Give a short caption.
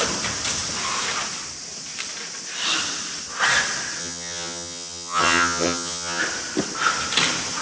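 A large bundle of dry dead branches rustling, scraping and crackling in irregular bursts as it is carried and shifted across a paper-covered floor, with footsteps, over a steady high hiss.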